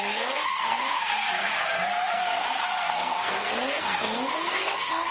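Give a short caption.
Drift cars sliding sideways: engines revving up and falling back again and again over continuous tyre squeal.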